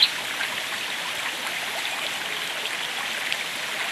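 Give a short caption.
Steady rushing of a flowing stream, with birdsong over it.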